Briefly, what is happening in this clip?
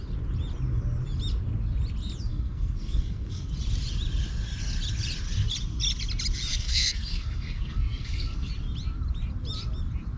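Small birds chirping over a steady low outdoor rumble.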